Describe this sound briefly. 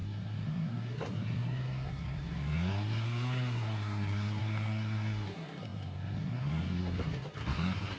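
Jeep Cherokee XJ engine revving hard in bursts as it tries to drive its mud-tyred wheels through deep mud.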